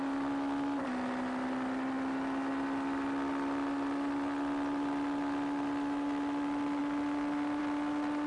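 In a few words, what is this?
motorcycle engine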